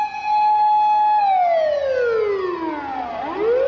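Fire engine siren wailing: a steady high tone that slides down in pitch for about two seconds, then starts rising again near the end.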